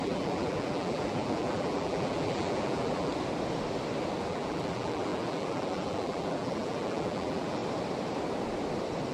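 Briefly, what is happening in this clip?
Ocean surf breaking on rocks below a sea cliff, heard from above as a steady, even wash without separate crashes, with some wind.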